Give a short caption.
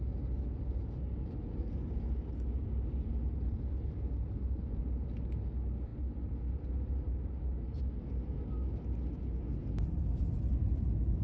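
Car driving along a road.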